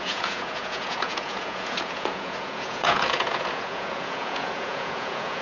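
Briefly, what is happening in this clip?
A cardboard phone box, its insert tray and paper booklets being handled: scattered taps, clicks and paper rustles over a steady hiss.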